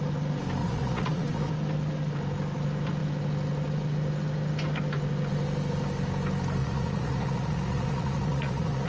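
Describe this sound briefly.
JCB backhoe loader's diesel engine running steadily under hydraulic load while the rear backhoe arm digs, with a few short sharp clinks from the arm and bucket.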